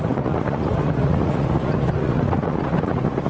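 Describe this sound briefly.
Steady wind rushing and buffeting on the microphone, over the wash of a choppy sea.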